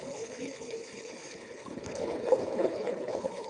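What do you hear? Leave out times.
Scuba diver's breathing heard underwater through a camera's waterproof housing.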